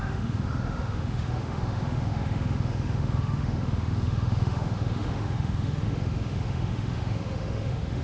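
Steady low rumble of a motor vehicle engine running nearby, growing slightly louder around the middle.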